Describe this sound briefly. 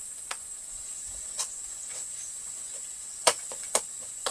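Metal spoon knocking and scraping against a wok while stirring a frying chilli sambal, a run of sharp irregular clicks.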